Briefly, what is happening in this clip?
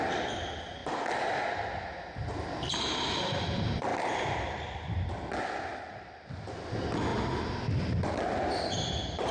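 Squash rally.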